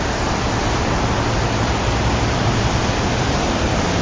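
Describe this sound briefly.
Airbus A319-112's CFM56 turbofan engines on landing approach: a steady, distant jet roar that grows slowly louder.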